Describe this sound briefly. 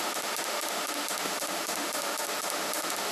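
TIG welding on thin steel sheet.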